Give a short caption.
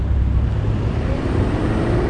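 A car passing on the street.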